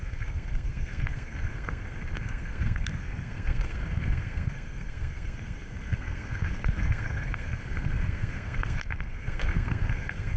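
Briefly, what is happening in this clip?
Mountain bike rolling over a dirt and stone trail: wind buffeting the microphone with the tyre noise, and many sharp clicks and rattles from the bike and loose stones.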